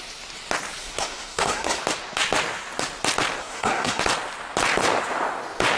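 A firecracker chain from a Weco Fire Fantasy assortment going off: a fast, irregular run of sharp bangs, roughly three a second, with a hiss between them.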